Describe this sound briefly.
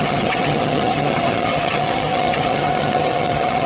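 Farm tractor running under load as it pulls a tractor-mounted cassava harvester through the soil.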